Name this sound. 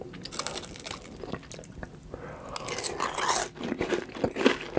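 chewing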